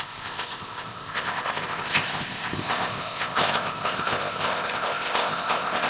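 Fendt 724 Vario tractor pulling a large trailer past at close range. A steady whine rises slightly in pitch over the clatter and rattle of the trailer running on the rough dirt track. It is loudest as the trailer goes by.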